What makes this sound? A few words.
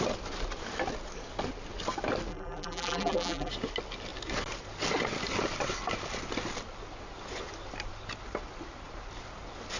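firewood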